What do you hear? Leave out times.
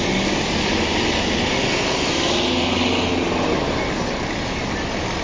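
City street traffic: cars pass one after another, their sound swelling and fading.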